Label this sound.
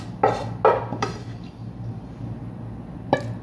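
cooking pot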